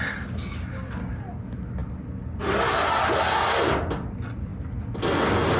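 Two bursts of rough hissing, rubbing noise as a car is let down on a hydraulic floor jack onto wooden wheel cribs: a longer burst of about a second and a half in the middle and a shorter one near the end.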